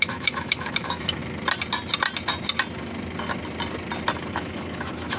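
Steel bar scraping and scratching along the grooves of a rusty wire-rope pulley's steel sheaves, with irregular quick strokes and clicks, to clean out rust and grime.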